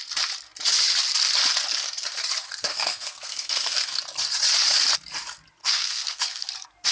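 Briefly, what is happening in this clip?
Aluminium foil crinkling as hands fold and crimp the edges of a foil packet shut, in irregular stretches broken by brief pauses.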